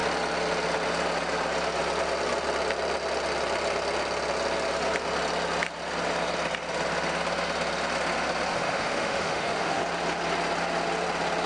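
Chevrolet Celta engine idling together with an engine-driven air-suspension compressor running steadily. The noise sounds like an engine fault but comes from the suspension compressor, not the engine.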